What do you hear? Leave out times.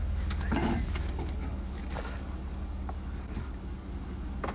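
Jeep Wrangler Rubicon engine running steadily under low load as the Jeep crawls over a rock ledge, with a few brief knocks.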